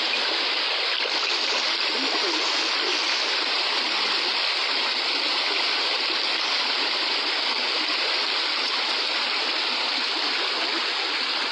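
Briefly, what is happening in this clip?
Shallow rocky stream running steadily, with a few light splashes from hands and feet in the water.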